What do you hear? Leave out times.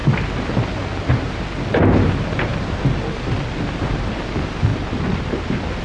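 Two sharp thumps.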